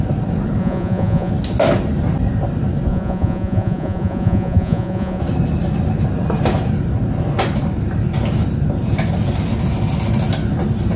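Metal tin of coconut milk knocked and scraped as it is emptied into a simmering pan: one sharp knock about one and a half seconds in and a few lighter clicks later, over a steady low background noise.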